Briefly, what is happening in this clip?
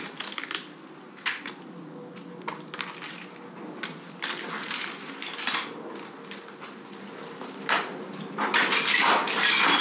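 Bowls, pots and utensils clinking and clattering in scattered knocks.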